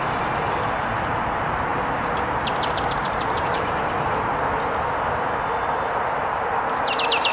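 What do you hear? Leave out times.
Small songbirds chirping, with single high chips and three short, rapid trills, over a steady hiss of rain.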